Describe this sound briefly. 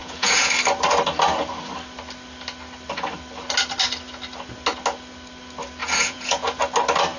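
Metal clicking and clattering in about six short, irregular bursts: an aluminium plate being set in a four-jaw lathe chuck, the jaws screwed in against it with the chuck key.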